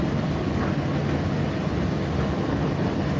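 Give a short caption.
Indesit IDC8T3 8 kg condenser tumble dryer running mid-cycle: a steady low rumble and hum, with a few faint light clicks scattered through it.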